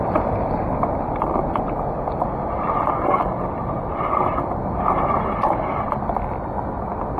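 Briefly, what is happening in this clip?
Steady rolling noise from a camera riding along a street, with frequent small clicks and rattles.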